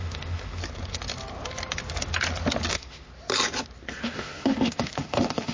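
Plastic crinkling and clicking in irregular bursts as a plastic-bottle bird feeder and its bag of seed are handled, with two louder crackles in the second half.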